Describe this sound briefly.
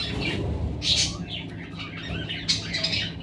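Budgerigars chirping and chattering in rapid, high-pitched bursts.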